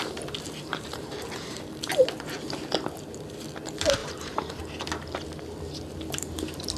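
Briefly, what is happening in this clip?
Close-up eating sounds: chewing and crunching spoonfuls of a still-frozen caramel apple cheesecake cup, with icy bits crackling between the teeth.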